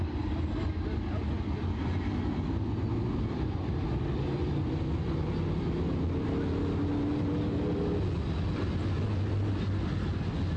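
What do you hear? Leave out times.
A field of limited late model dirt-track race cars circling together, their V8 engines running in a loud, steady drone of several overlapping engine notes that drift slightly in pitch.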